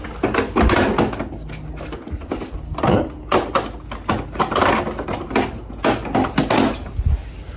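Plastic electrical-compartment cover being handled and pressed onto a ductless mini-split indoor unit: a string of irregular sharp plastic clicks and knocks as it is worked into place.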